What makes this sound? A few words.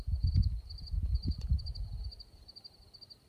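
cricket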